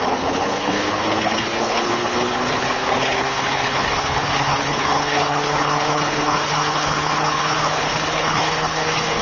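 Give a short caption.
Small bambino go-kart engine heard from on board the kart while it laps.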